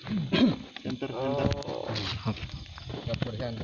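A person's wordless vocal sounds, wavering in pitch, with a loud harsh burst about half a second in: the voice of someone held to be possessed by a spirit.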